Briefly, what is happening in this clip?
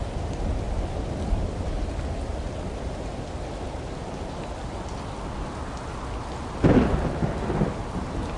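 Thunderstorm with steady rain.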